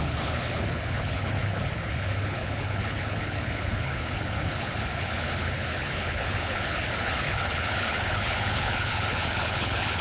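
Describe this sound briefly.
Motorbike and car engines passing along a flooded street, tyres swishing through the standing water over a steady wash of water noise.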